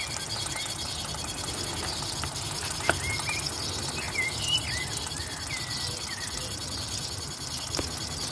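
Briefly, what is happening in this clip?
Small birds chirping on and off over a steady low background rumble.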